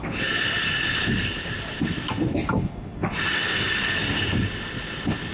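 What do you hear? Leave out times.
Richpeace automatic pattern sewing machine making a dry run with no stitching.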